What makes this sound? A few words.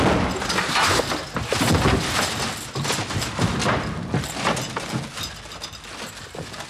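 crash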